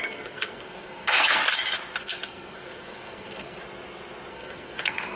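Metal hand tools clinking on the engine's valve gear: a short metal clatter about one and a half seconds in, a sharp clink just after, then only a few faint clicks as a wrench is fitted to the injector adjusting screw's jam nut.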